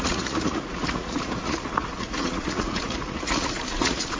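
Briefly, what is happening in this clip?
Crossfire HJ250 dirt bike ridden over a loose rocky track: the engine running under a constant irregular clatter and crunch of stones under the tyres.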